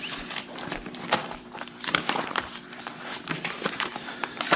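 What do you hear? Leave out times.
Plastic sheet protectors in a three-ring binder rustling and crinkling as pages are turned, with light clicks and taps throughout, over a faint steady hum.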